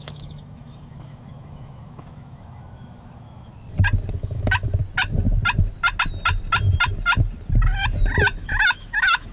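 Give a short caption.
Wild turkey calling close by.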